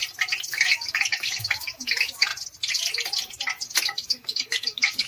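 Hot oil sizzling and crackling densely around battered, deep-fried chicken feet as they are lifted from the pan in a wire mesh strainer.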